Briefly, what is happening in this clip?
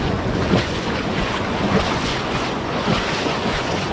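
Breaking surf washing through the shallows, with wind buffeting the microphone in an even, steady rush.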